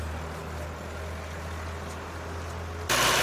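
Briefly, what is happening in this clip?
Farm tractor's engine running steadily as it pulls a disc harrow through ploughed soil.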